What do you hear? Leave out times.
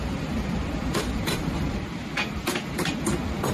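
Chinese cleaver chopping on a plastic cutting board, mincing shrimp and squid: scattered single chops.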